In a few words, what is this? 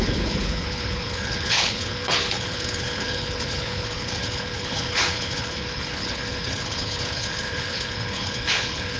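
machine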